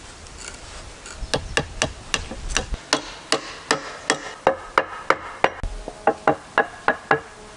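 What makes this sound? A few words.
hammer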